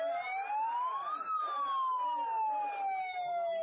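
An emergency siren wailing: one slow rise in pitch for about a second and a half, then a longer, slower fall.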